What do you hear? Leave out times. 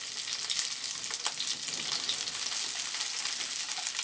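Chicken pieces sizzling and crackling steadily in hot oil in a nonstick frying pan, stirred and turned with wooden chopsticks.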